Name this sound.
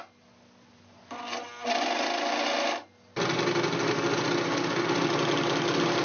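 serger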